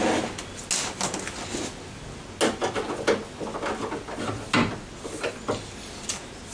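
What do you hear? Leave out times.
Clicks and knocks of a round headlight unit and its screws being handled and fitted by hand into a car's front panel.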